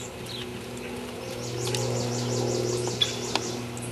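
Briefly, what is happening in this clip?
Small birds calling.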